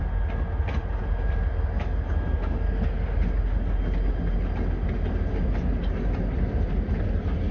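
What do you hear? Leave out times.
Diesel freight locomotive's multi-tone horn sounding the grade-crossing signal, long, long, short, long.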